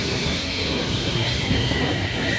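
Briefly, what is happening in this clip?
Hawker Siddeley Nimrod's Rolls-Royce Spey turbofan engines spooling down after shutdown: a whine that sinks steadily in pitch over a rushing noise that fades as the engines slow.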